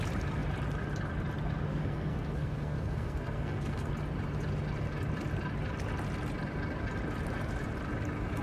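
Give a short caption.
Harbour ambience.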